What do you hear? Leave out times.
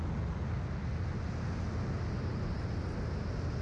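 Light single-engine high-wing airplane in flight, its engine and propeller drone under heavy wind rushing over a microphone mounted outside on the wing strut.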